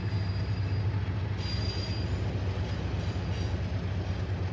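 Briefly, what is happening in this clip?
KiwiRail trains passing on the line: rail wagons rolling by with rhythmic wheel clicks over the rail joints.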